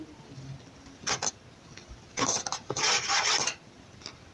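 A spoon stirring coconut milk with tapioca pearls in a pot: two light clicks against the pot about a second in, then about a second of scraping and stirring noise.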